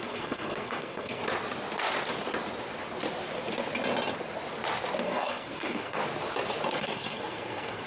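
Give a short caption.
Kitchen handling sounds: scattered clinks and knocks of pots, dishes and utensils at irregular moments over a faint steady hiss.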